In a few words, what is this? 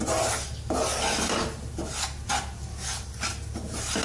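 spatula stirring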